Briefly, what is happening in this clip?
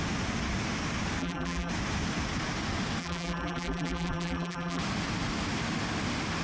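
Running Eagle Falls' waterfall rushing steadily: a constant, even wash of falling water with no breaks.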